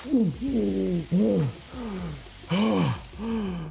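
A sudden burst of hiss, then a man's voice making a run of wordless, strained groans and gasps, each sliding up and then down in pitch.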